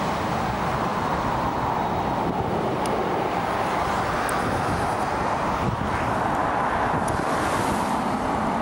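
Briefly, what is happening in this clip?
Freight train running along the track: a steady rumble of wheels on rail and locomotive noise.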